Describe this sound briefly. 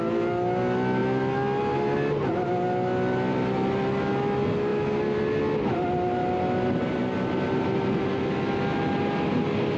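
Lamborghini Aventador SVJ's 6.5-litre V12 through an aftermarket straight-pipe exhaust, heard from inside the cabin. The car first slows, the note jumping up at each downshift.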